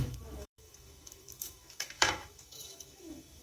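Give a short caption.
Fork and metal skewer clinking and scraping against a plate as grilled paneer tikka pieces are pushed off the skewer.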